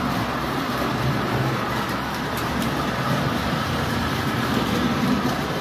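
Three-rail model trains running on the layout: a steady rumble of wheels on the track with a few faint clicks.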